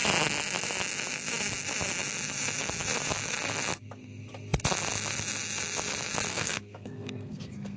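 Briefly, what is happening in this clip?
MIG welder arc crackling steadily as beads are laid uphill on a steel truck frame splice, using .030 wire and 75/25 gas with the wire speed turned down for the vertical-up welds.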